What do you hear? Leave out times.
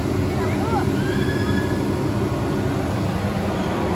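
Steady din of a busy indoor play area: scattered voices over a continuous mechanical hum.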